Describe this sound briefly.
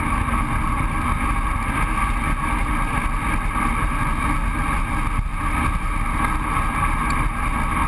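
Wind rushing over a GoPro's microphone on a road bike going downhill at speed, a loud, steady noise with no let-up.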